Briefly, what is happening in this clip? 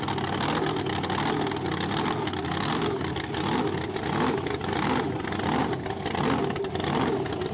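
Supercharged drag-racing engine of a '34 Chevy coupe running at idle, with a regular lumpy pulse.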